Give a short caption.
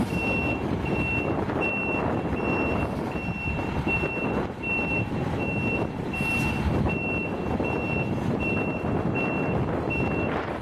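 Reversing alarm on a 2000 Volvo front-loading garbage truck, beeping steadily at an even pace over the truck's running diesel engine.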